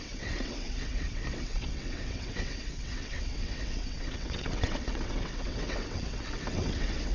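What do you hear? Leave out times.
Full-suspension mountain bike being ridden along a dirt forest trail: knobby tyres rolling over dirt and roots, and the bike rattling, with many small knocks and clicks throughout over a steady low rumble.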